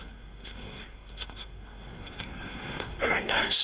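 A few faint snips of scissors cutting spring onion stalks, then close-miked whispering near the end that rises into a short loud burst.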